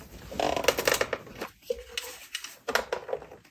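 Plastic parts of a Riccar 8900 upright vacuum being handled and pressed into place on its underside: scattered clicks and short scrapes as a part is fitted over its grooves and lined up for the screws.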